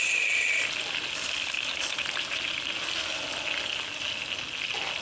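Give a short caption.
Sauce-basted chicken wings on stick skewers sizzling over smoking charcoal embers, with a steady hiss and a few faint knocks.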